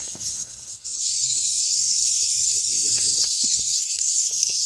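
Western diamondback rattlesnake rattling its tail: a steady, high buzz that drops out briefly about a second in and then resumes. It is the snake's defensive warning while it is held pinned.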